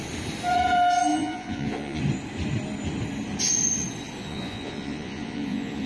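Indian Railways passenger coaches running through a station at speed, a steady rumble and rattle of wheels on the rails. A short horn blast sounds about half a second in, and a high wheel squeal starts suddenly about three and a half seconds in.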